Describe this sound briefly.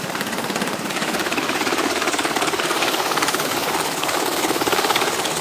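Navy helicopter hovering with a sling load: a steady rotor and engine noise.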